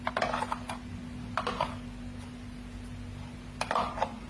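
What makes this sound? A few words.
kitchen handling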